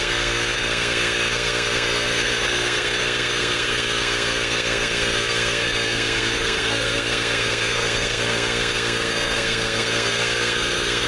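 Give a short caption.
Small 110cc quad's single-cylinder four-stroke engine running under way, heard from the rider's helmet with wind hiss.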